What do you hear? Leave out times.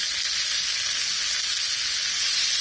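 Thin soy-and-egg-dredged beef slices sizzling steadily in a frying pan, with a couple of faint clicks.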